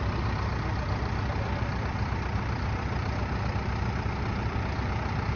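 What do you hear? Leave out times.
Backhoe loader's diesel engine idling steadily, heard close to the engine bay.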